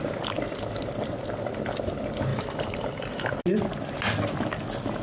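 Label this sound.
serving spoon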